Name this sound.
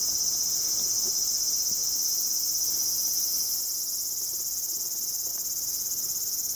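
insects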